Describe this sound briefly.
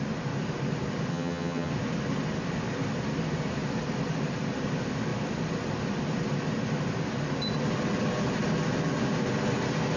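Silverline Comet island cooker hood's extractor fan running with a steady rush of air and a faint hum.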